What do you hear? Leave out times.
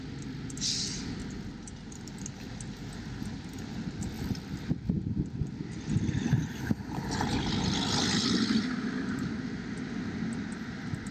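Town-centre street traffic and road rumble heard from a bicycle-mounted GoPro while riding.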